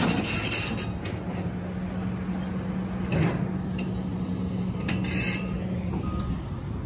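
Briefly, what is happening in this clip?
Heavy excavators' diesel engines and hydraulics working, a steady low drone.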